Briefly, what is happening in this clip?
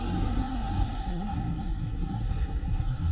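Motorcycle engine accelerating up through the gears.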